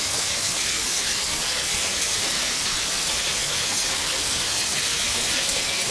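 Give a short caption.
FR-210 slitter rewinder running, BOPP tape film feeding through and winding onto narrow rolls on the rewind shafts, heard as a loud, steady, even hiss.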